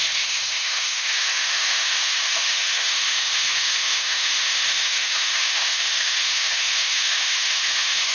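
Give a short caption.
Whole fish frying in hot oil in a pan, a steady sizzle.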